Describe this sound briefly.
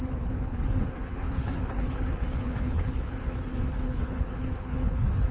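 Low rumble of wind buffeting and rolling noise while riding an e-mountain bike, with a steady droning hum and its overtone running through it.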